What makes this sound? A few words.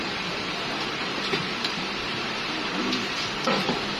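chopsticks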